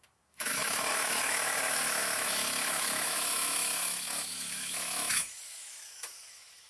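Cordless reciprocating saw running as it cuts into the sliding door frame, stopping abruptly about four and a half seconds in as its blade breaks, followed by a couple of faint clicks.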